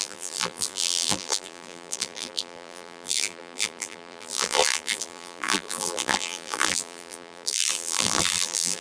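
A sealed cardboard box being opened: a blade slitting the security-seal tape and cardboard, with scattered clicks, scrapes and rustles of the handled box. About eight seconds in, a longer tearing sound as a strip of the seal tape is pulled off.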